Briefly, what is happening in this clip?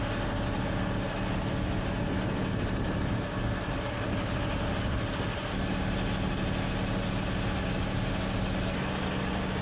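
A tour boat's engine running steadily under way, a constant drone.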